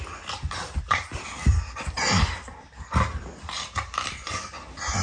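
A Labrador retriever making play noises and scuffling as it paws at a person on a bed: irregular bursts of dog sounds and breathing with soft thumps and rustling of bedding.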